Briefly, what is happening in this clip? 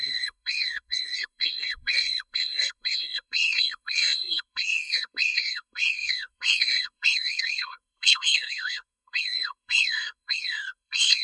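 Predator call sounding a rabbit-in-distress squeal, used to lure wolves.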